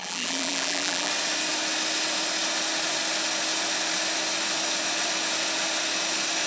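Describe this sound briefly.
Milwaukee M12 Fuel 0960-20 cordless wet/dry vacuum on its low-power setting. A click.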